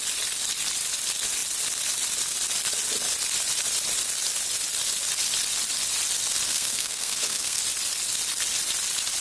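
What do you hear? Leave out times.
Hot oil sizzling and crackling steadily in a wok as freshly added cut long beans fry in it.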